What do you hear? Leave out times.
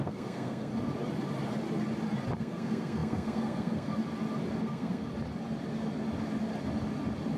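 Lisbon electric tram running on its rails, a steady rumble of wheels and motor.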